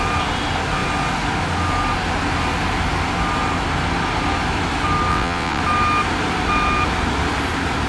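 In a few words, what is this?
reversing alarm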